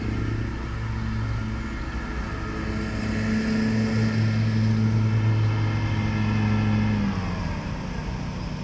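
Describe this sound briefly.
Lawn mower engine running steadily.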